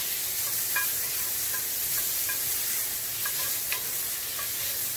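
Cherry tomatoes sizzling as they char in a hot cast-iron skillet, with a few light clicks as a wooden spatula and fingers shift them around the pan.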